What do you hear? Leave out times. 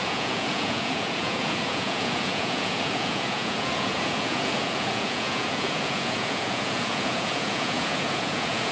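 Swollen, muddy water rushing and churning in whitewater, a steady, unbroken rush of water being let out to keep it from overflowing.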